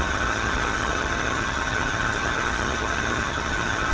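Television static from a CRT TV showing snow: a steady, even hiss with no signal on the screen.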